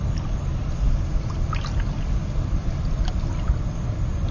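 Small splashes and drips of water as a large snook is held and moved back and forth in the shallows to revive it, heard as scattered ticks a couple of times, over a steady low rumble.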